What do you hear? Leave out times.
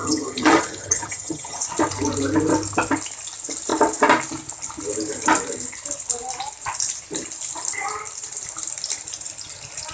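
Butter buns deep-frying in hot oil in an iron kadai: a steady sizzling hiss of bubbling oil.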